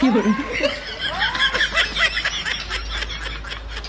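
Laughter: a run of quick, high-pitched laughs that is strongest for about the first three seconds, then weakens.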